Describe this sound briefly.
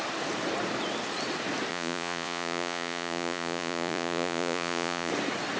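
Steady rushing and splashing of water from a passing general cargo ship's bow wave and hull wash, with wind buffeting the microphone.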